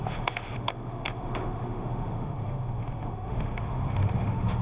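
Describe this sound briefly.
Semi-truck diesel engine running, heard from inside the cab, with scattered rattles and clicks from the cab.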